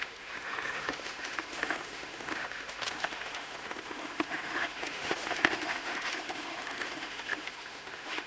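A bucketful of live American signal crayfish crawling over each other, giving a faint, continuous crackle of small clicks and scrapes from their shells and legs against one another and the plastic bucket.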